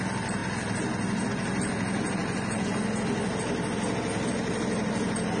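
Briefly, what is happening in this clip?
Soybean cracking and hull-separating machine running steadily, its motor holding an even pitch throughout.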